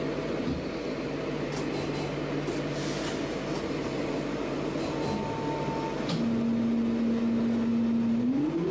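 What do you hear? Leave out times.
Class 323 electric multiple unit's traction equipment heard from inside the carriage.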